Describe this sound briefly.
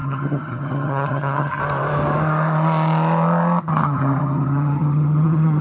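Rally cars at full throttle, engine pitch climbing through each gear and dropping at quick upshifts.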